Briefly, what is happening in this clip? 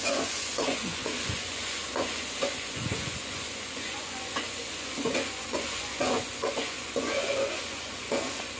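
Chopped tomatoes, onions and green chillies sizzling steadily in oil in an aluminium kadai, while a metal spatula scrapes and clacks against the pan in irregular strokes.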